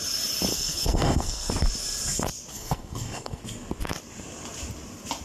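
Footsteps and a few knocks of the phone being handled as someone walks across a hard floor, most of them between about one and two and a half seconds in. A faint high steady tone stops about two and a half seconds in.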